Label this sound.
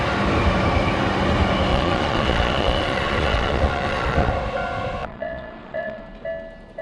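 level crossing bell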